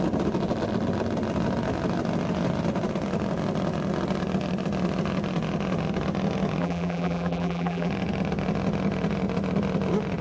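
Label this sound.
motorcycle engine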